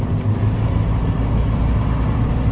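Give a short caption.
Tractor-trailer's diesel engine and tyres on a wet road, heard from inside the cab while driving slowly: a steady low rumble that swells slightly now and then.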